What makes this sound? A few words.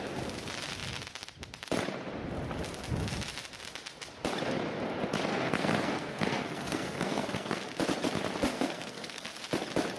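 firework cake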